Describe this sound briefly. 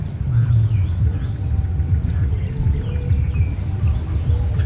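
Birds chirping in the background: many short, quick calls.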